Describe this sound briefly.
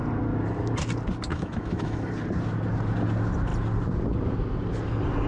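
A motor running with a steady hum.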